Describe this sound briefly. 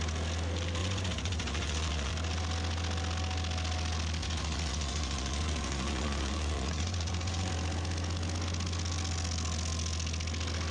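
Rayco RG50 stump grinder running under load, its toothed cutter wheel grinding into a maple stump and throwing chips. A steady engine drone carries a grinding hiss, with mid-pitch tones that waver up and down as the wheel works.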